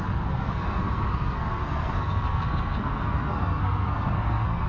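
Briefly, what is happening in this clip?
Steady road-traffic noise, a constant low rumble.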